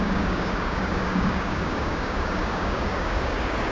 dry grass, broken trees, high stems, it seems there were high waters here recently
Malečnik, Slovenia, March 2015